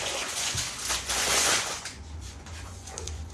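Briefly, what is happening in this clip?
Plastic crinkling as small plastic packets of diamond-painting drills are handled.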